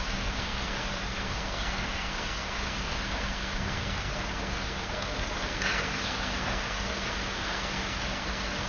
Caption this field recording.
it starts to rain after a warm early summer day.